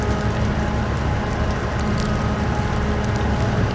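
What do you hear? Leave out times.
The car ferry Okesa Maru's engines and machinery running during berthing: a steady low rumble with a constant hum, and scattered light ticks over it.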